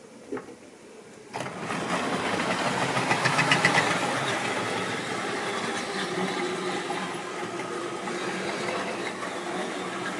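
Model train running on the layout: a locomotive's electric motor whirring and the wagons' wheels running on the track. It starts suddenly about a second in, is loudest with a run of clicks around three seconds in, and then runs on steadily.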